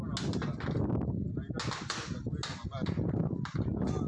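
Hammer driving nails through a tarpaulin into timber rafters: several sharp blows at irregular spacing.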